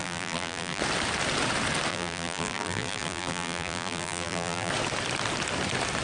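Steady rain falling on dead leaves, heard as a fine hiss dotted with many small drop ticks, with one sharper knock about two and a half seconds in.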